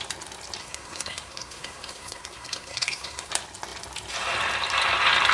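Rice fritters frying in hot oil in a small saucepan: a faint crackle with scattered small pops. About four seconds in, a spoonful of rice-and-egg batter goes into the oil and the sizzle swells into a much louder, steady hiss.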